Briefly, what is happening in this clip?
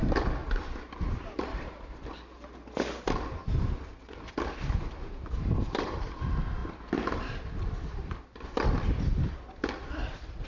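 Tennis rally on a clay court.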